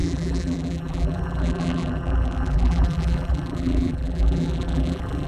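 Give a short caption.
Quad bike (ATV) engines being ridden hard over a sandy off-road trail, the revs rising and falling again and again as the throttle is opened and eased off.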